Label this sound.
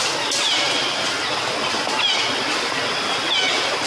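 baby monkey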